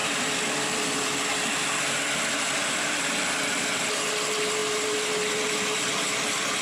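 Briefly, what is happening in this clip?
EDCO electric floor grinder with diamond-impregnated metal inserts running and grinding an old coating off a concrete floor, with its dust-collection vacuum running. It makes a steady motor hum over a dense grinding hiss.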